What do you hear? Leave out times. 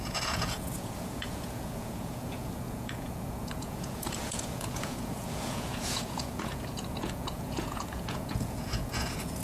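Metal spoon cutting down through a blueberry mousse cake and its crumbly Oreo cookie base, making scattered soft crunches and small clicks against the slate plate.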